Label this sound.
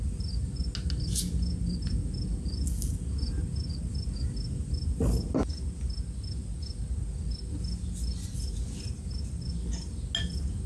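cricket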